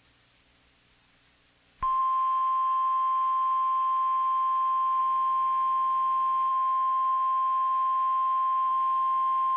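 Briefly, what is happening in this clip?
NOAA Weather Radio alert signalling: three short, shrill data bursts over a light hiss, the SAME end-of-message code closing one warning.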